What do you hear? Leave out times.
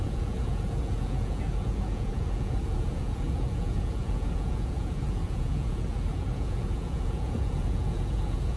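Steady in-cab drone of a Freightliner Cascadia semi truck cruising at highway speed: engine and tyre-on-road noise, heavy in the low end, with no changes in pace.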